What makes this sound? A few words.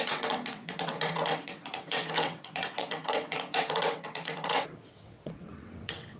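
clutch parts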